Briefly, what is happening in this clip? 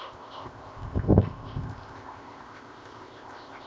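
Domestic swan geese and greylag geese honking on and off in short calls.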